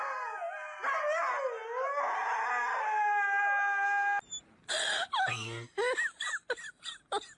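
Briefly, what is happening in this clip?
Huskies howling together: long drawn-out howls that slide up and down in pitch, with voices overlapping at times.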